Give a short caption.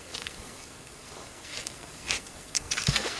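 Magnet-fishing rope being coiled and handled in gloved hands: scattered crunching and scraping sounds.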